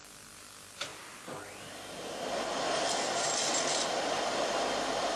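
A vacuum cleaner switched on with a click about a second in, its motor whine rising as it spins up, then running steadily with a full suction rush.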